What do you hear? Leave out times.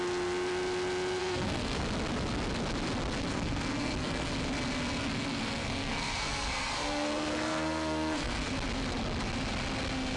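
Suzuki GSX-R1000 K3's inline-four engine at racing speed, heard from a camera on the bike: the engine note climbs and drops several times as it upshifts.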